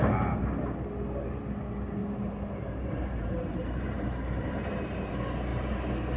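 Steady diesel engine drone of a SANY SY215C hydraulic excavator working as it loads coal into a six-wheel dump truck.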